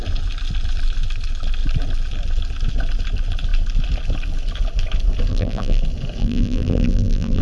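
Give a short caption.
Underwater sound of a diver and a speared bonito: a constant deep rumble of moving water with a dense crackle of small clicks and bubbles.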